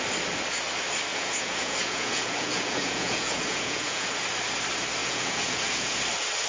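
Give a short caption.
Running noise of a steam-hauled passenger train heard from inside a coach: a steady rumble of wheels on rail.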